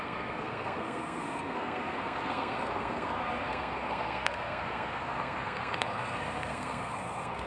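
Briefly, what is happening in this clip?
EMD GP38-2 diesel locomotives running steadily as they approach slowly at the head of a freight train.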